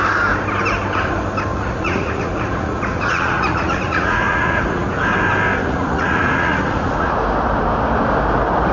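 Crows cawing repeatedly, a run of short calls that stops about six and a half seconds in, over a steady background rumble that grows louder near the end.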